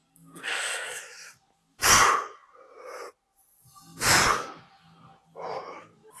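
A man breathing hard through a set of dumbbell hammer curls: two sharp, loud exhalations a little over two seconds apart, with quieter breaths before, between and after them.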